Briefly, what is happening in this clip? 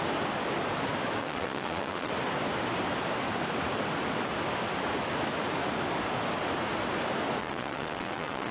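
Fast mountain river water rushing, a loud, steady, unbroken rush of water.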